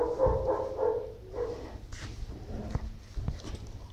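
A young animal calling: a quick run of about four short pitched cries lasting about a second and a half, followed by a brief hissy noise and a few soft knocks.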